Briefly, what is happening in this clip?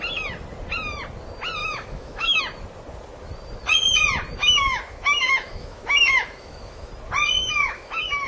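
Juvenile white-tailed eagle calling.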